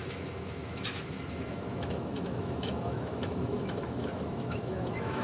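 Scattered light clicks and clinks of steel tie-down chains being handled on a metal cargo-hold floor, over a steady low hum. A steady high whine comes in near the end.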